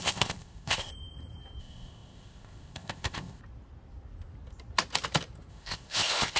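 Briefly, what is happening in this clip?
1925 Remington Model 2 portable typewriter being typed on in fast runs of sharp keystrokes, with a few short pauses.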